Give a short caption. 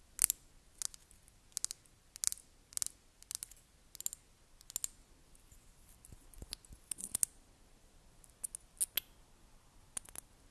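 Close-miked ASMR trigger sounds, made by a person imitating the noises of objects: irregular sharp, crisp clicks and snips that come in clusters with short pauses between them, faint overall.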